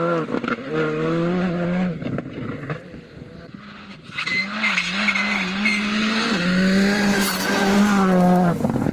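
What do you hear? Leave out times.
Skoda Fabia R5 rally cars' turbocharged four-cylinder engines driven hard on gravel in about four passes, the engine note climbing and stepping down with each gear change and lift. Loose gravel sprays from the tyres as the cars slide through the corners.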